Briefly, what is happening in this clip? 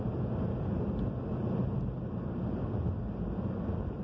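Steady road and engine noise inside a moving car's cabin at highway speed, a low rumble of tyres and engine.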